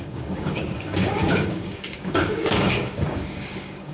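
Small objects being handled: a few sharp knocks and clicks, the loudest almost three seconds in.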